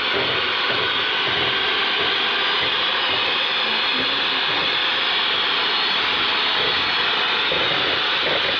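Electric hand mixer running steadily, its beaters whirring through cocoa cake batter in a plastic bowl.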